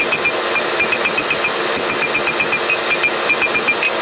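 Hand hammer striking red-hot steel on an anvil during forging, quick runs of about five or six ringing blows a second with short pauses between runs, stopping a little before the end. A steady hum runs underneath.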